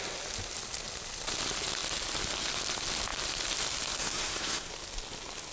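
Foil-wrapped food cooking on campfire coals, sizzling and hissing faintly, with a few small crackles; the hiss swells through the middle and eases off near the end.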